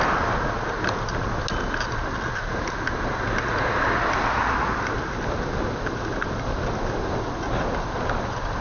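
Wind rushing over the microphone of a bicycle-mounted camera, mixed with road noise while riding. Oncoming cars swell past at the start and about three and a half seconds in, and there are a few light clicks, the sharpest near one and a half seconds in.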